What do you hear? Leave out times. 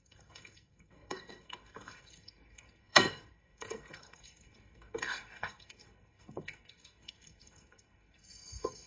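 Metal spoon stirring chicken pieces through a wet yogurt-and-oil marinade in a glass bowl: irregular squelching with sharp clinks of the spoon against the glass.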